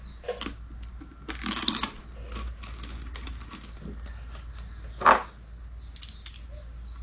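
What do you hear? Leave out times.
Irregular light clicks and taps of a screwdriver and steel screws against the aluminium carburetor body, with a few sharper knocks as tools and parts are handled.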